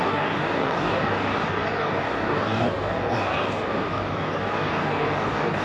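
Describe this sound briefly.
Semi-truck diesel engine idling steadily.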